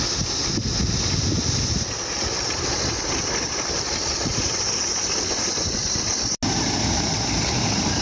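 A motor vehicle's engine running steadily under a constant high hiss. The sound drops out for an instant at a cut about six and a half seconds in.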